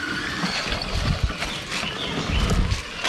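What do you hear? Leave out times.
Electric motor and gear whine of an RC scale crawler truck, shifting in pitch as it drives, with several sharp knocks and clatter as its tyres climb over wooden planks.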